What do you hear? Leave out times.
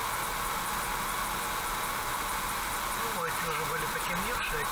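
Steady road and engine noise inside a car cruising along a highway, with a man's voice talking over it.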